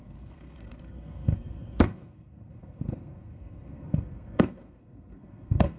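Aerial firework shells bursting: a string of sharp bangs at irregular intervals, about eight in all, the loudest about two, four and a half and five and a half seconds in.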